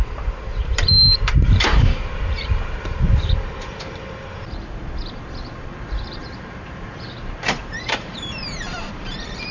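An entry door's card reader beeps once, among low thumps and sharp clicks of the door's lock and hardware as the door is worked. Later come two sharp clicks and a brief run of squeaky falling chirps.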